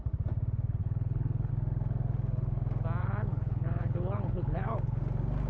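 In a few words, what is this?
motorcycle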